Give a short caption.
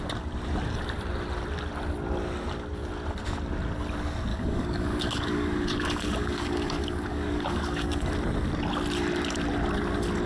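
Rubber boots splashing through shallow floodwater on a concrete boat ramp.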